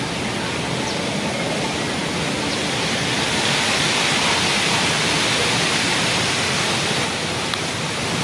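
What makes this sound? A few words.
ambient noise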